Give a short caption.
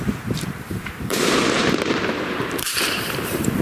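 A Cafferata Mad Dog Thunder Rocket, a salute rocket carrying only a bang, being fired. The lit fuse sizzles.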